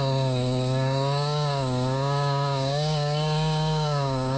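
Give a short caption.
Gas chainsaw running at full throttle while cutting through a large log, its pitch dipping briefly several times as the chain bogs in the wood.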